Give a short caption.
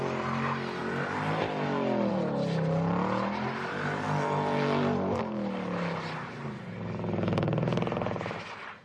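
Audi S5 engine revving up and down over and over under wheelspin as the car drifts in circles on snow.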